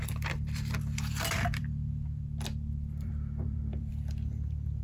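Handling of clear craft stamps and their plastic sleeve on a work mat: a short plastic rustle about one and a half seconds in, and scattered light clicks and taps, over a low steady hum.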